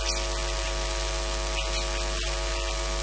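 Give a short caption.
Steady electrical mains hum with a layer of hiss, unchanging throughout, with no speech heard.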